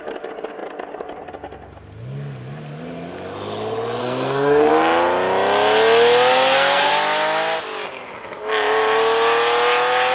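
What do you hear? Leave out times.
Ferrari Testarossa flat-12 engine through a Fuchs exhaust with race pipes, accelerating hard.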